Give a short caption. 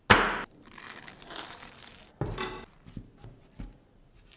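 A string of kitchen sounds.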